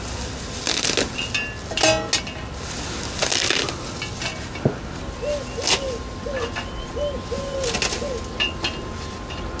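Fresh garden herbs being picked by hand: a few short, quiet snaps and rustles of stems and leaves, with faint bird chirps between them.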